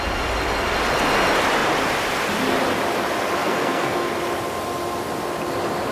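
Steady rushing noise of sea surf, with faint steady tones coming in about three and a half seconds in.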